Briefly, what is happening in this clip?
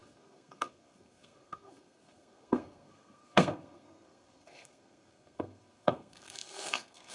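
Scattered sharp metal clicks and knocks as an SKS trigger group is worked into its receiver.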